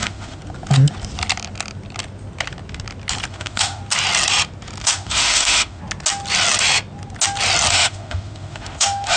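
Hanimex 35 MAF compact film camera firing its shutter repeatedly, about five times in the second half. Each sharp click is followed by a short whir of its built-in motor drive advancing the film.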